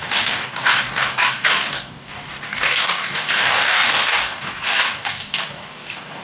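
A knife cutting through a crisp baked meringue and flaked-almond cake layer: a series of short crunching strokes, then a longer crackling cut about two and a half to four and a half seconds in, and a few more crunches after it.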